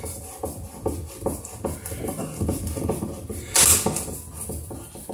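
A hand screwdriver driving a screw through a metal electrical box into wood: a string of small creaks and clicks as it turns, with one sharp clack a little under four seconds in.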